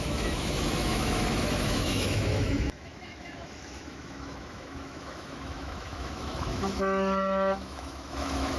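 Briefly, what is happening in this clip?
Diesel tractors and a lorry driving slowly past, engines running.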